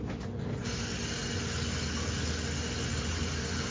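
Kitchen tap turned on about a second in, running water steadily over a bunch of shadow beni (culantro) being rinsed, and shut off right at the end.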